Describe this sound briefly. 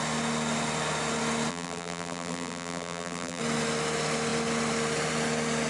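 Finn bark blower running, blowing material through its hose into a filter sock: a steady mechanical drone with a constant hum.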